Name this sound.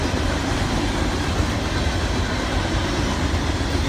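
freight train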